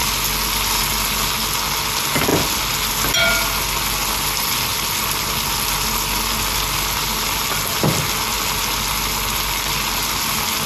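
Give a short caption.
Food sizzling as it fries in a pan while being stirred, with occasional sharp clinks of cookware.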